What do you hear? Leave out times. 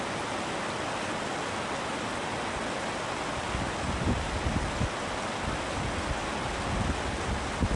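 Heavy rain falling on a tent: a steady, dense hiss.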